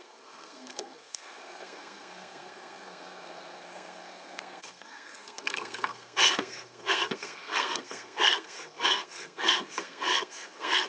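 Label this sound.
bee smoker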